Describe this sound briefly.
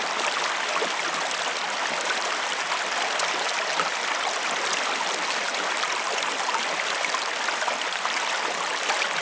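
Steady running water, like a small stream, holding even throughout with no change.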